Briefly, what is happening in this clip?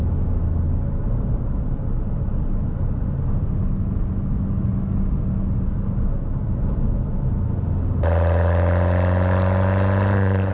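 Turbocharged 1.6-litre four-cylinder of a 2007 Mini Cooper S (R56) with a Remus exhaust and stage 2 tune, droning steadily while cruising.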